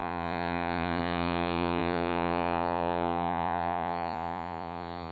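A vehicle passing on the road: a rushing noise that swells to its loudest about two and a half seconds in and then eases off.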